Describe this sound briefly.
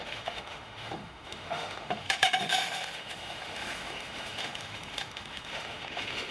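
A spoon clinking and scraping in a small metal camp cook pot over a steady hiss.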